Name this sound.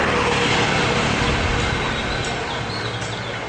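vehicle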